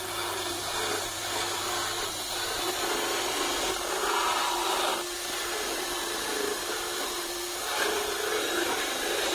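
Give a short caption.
Motorized rotary dental float filing down a horse's uneven teeth.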